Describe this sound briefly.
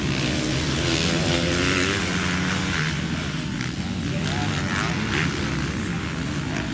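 Several MX2-class motocross bikes racing, their engines revving up and dropping back as they go through the track.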